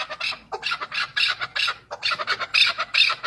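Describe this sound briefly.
Chukar partridge calling.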